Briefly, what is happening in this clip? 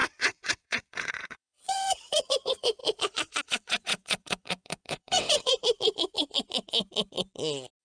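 A witch's high-pitched cackling laugh.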